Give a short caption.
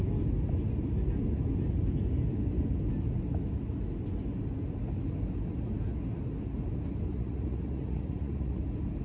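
Airbus A320-214's CFM56 turbofan engine heard from inside the cabin beside the wing on approach.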